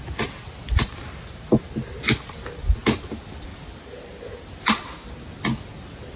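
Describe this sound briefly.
Clear Listerine-and-hairspray slime being poked, pressed and stretched with the fingers: about a dozen faint, sticky clicks and pops at irregular intervals.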